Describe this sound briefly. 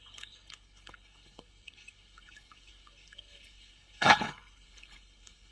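Hand swishing and lifting pieces of ash gourd in a steel bowl of lime water, rinsing off the lime soak: small splashes and drips.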